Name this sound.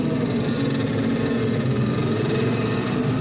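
motorcycle engine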